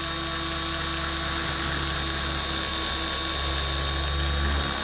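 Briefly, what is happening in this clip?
Align T-Rex 700 radio-controlled helicopter in flight, heard from a camera mounted on it: a steady high whine from its drive and rotor with low rumbling underneath.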